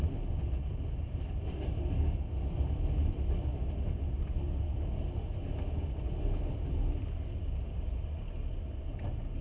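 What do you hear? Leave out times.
Passenger train running along the track, heard from inside the carriage: a steady low rumble of wheels on rail.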